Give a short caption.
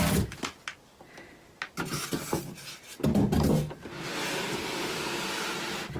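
Hard plastic knocks, clicks and rubbing as a new Brother M343D overlocker and its thread stand are handled and set in place.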